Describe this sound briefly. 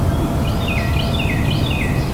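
Songbirds singing over the steady low rush of a mountain stream.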